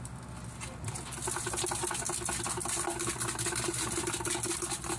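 Garlic pepper seasoning shaker being shaken over steak in a pan, its granules rattling in quick repeated strokes that start about a second in.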